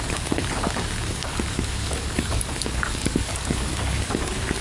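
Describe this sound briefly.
Steady rain: a constant hiss with many separate drops striking close by.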